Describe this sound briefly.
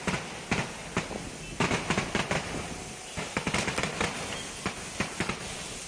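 Kerala temple-festival fireworks (vedikkettu).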